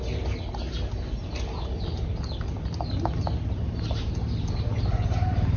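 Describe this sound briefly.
Chickens and small birds calling in the background, with small close clicks as a macaque's fingers pick through a man's hair.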